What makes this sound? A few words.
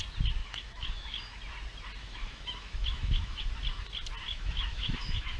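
animal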